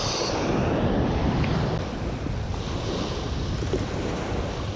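Small surf waves breaking and washing up the sand, with wind buffeting the microphone.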